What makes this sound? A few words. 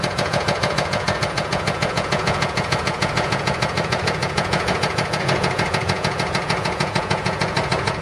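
hydraulic breaker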